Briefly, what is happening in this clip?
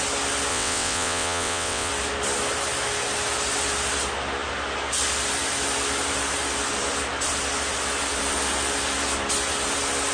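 HVLP spray gun hissing as it sprays epoxy primer.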